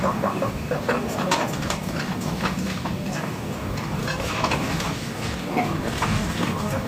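Chickens clucking faintly in short repeated notes, over the small crunching clicks of a dog chewing dry kibble.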